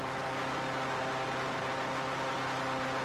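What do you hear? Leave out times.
Airboat engine and air propeller running at speed.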